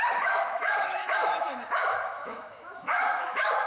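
A dog barking repeatedly, about six sharp barks in two quick runs, each ringing on with the echo of a large hall.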